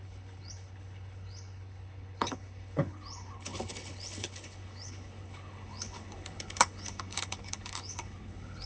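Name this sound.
ice cubes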